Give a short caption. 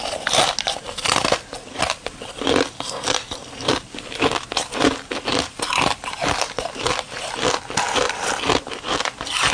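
Close-miked crunching and chewing of freezer frost: dense, rapid, crisp crunches as chunks of frozen frost are bitten and chewed.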